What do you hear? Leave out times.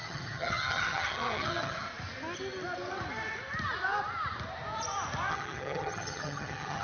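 Basketball being dribbled on a hardwood gym floor, repeated bounces during live play, with players' voices calling out across a large gym.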